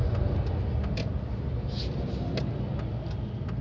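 Road traffic heard from inside a car waiting at a junction: a steady low rumble, with a heavy articulated tipper truck going by across the front at the start.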